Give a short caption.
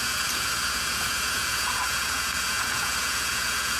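Small gas torch flame hissing steadily while it heats a thermocouple, with a few faint low bumps.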